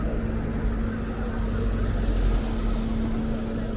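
Steady low rumble of a running engine or motor, with a constant hum, over street noise.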